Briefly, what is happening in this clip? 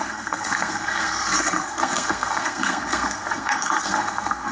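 Footsteps of several people walking through dry leaf litter and brush: an uneven rustling crunch with scattered sharp crackles.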